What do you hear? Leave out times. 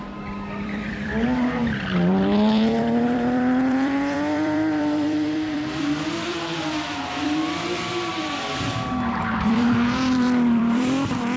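Rally cars passing one after another at racing speed, their engines revving hard.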